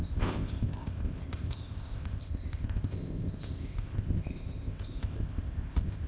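Basketball bouncing on an outdoor court in short, scattered thuds, with players' voices and a steady low rumble of background noise.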